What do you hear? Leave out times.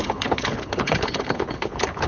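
Hurried footsteps of a group of guards moving quickly over stone paving.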